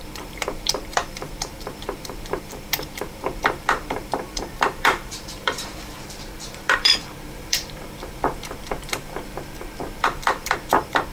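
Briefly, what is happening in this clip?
A utensil clicking and scraping against a small bowl while stirring an egg into thick peanut butter and agave syrup batter.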